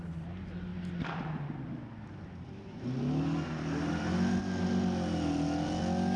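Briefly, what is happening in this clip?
Rally car engines at full throttle as the cars pass one after another on a tarmac stage. The engine note climbs and drops again and again with each gear change and lift off the throttle, and quietens briefly between cars.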